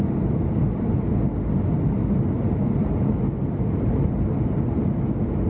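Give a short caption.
Steady low cabin drone of an Airbus A220-300 airliner in flight: its Pratt & Whitney geared turbofan engines and the rush of air over the fuselage, heard from a window seat in economy.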